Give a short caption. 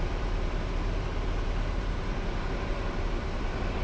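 Heavy farm-machinery diesel engine running steadily, a continuous drone with a few constant hum tones and no change in speed.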